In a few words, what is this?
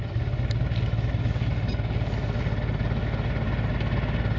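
tractor engine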